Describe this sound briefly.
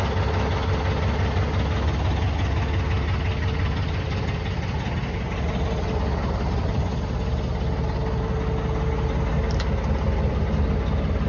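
Cummins diesel engine of a 2007 Peterbilt 386 tractor idling steadily.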